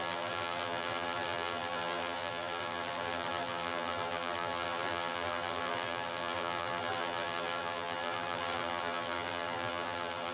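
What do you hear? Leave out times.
Vertical milling machine running steadily.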